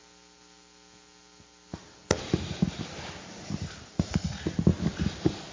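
A faint electrical hum from the sound system for about two seconds. Then a click and a run of irregular low thumps and knocks: handling noise from a handheld microphone as it is carried, along with footsteps on a wooden floor.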